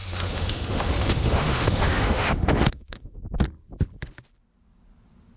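Multirotor drone's motors and propellers buzzing loudly in flight, cutting out about two and a half seconds in as it goes down, followed by several sharp knocks as it hits and tumbles on the ground: a crash. A faint low hum remains afterwards.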